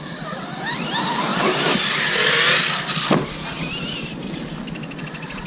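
Arrma Kraton RC monster truck's brushless electric motor and drivetrain whining, rising in pitch as it accelerates away over dirt, with a single sharp knock about three seconds in; after that the whine is weaker and steadier.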